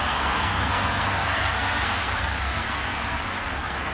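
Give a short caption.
Distant diesel-electric freight locomotive running as it approaches slowly.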